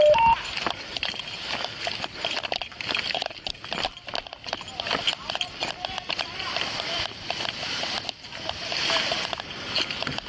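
A police radio's two-tone alert beeps high and low for about a second, then an officer's quick footsteps on grass and pavement with duty gear jostling and rubbing against the body-worn camera.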